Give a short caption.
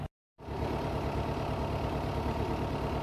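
Crawler drill rig running steadily: a loud, even engine and machinery noise with a dense rattle.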